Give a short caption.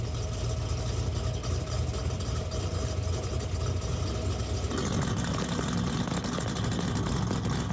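Boss 302 V8 exhaust running at a vacuum-actuated exhaust cutout.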